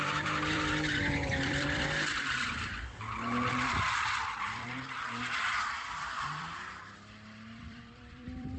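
BMW E46 330 coupe drifting: its straight-six engine revs up and down while the rear tyres squeal and skid through the slide. About three-quarters of the way through, the tyre noise stops and the engine fades as the car drives away.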